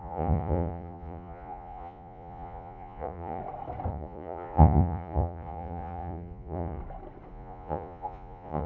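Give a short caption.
Metal torque converter part being washed by hand in a tub of cleaning fluid: the liquid sloshes and splashes.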